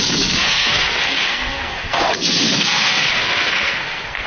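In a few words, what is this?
rifle shot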